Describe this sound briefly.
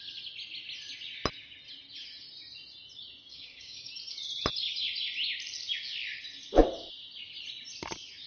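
Small birds chirping and twittering in a busy, continuous chorus.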